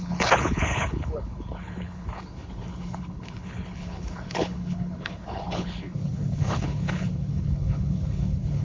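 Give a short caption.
Outdoor ambience with faint, indistinct distant voices over a steady low hum, with a few soft knocks or footsteps.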